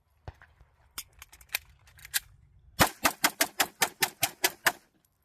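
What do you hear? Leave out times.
Semi-automatic pistol shots in rapid strings: about six quick shots, a few spaced ones.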